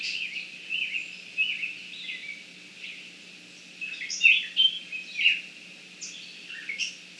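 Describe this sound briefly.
Several songbirds singing and calling.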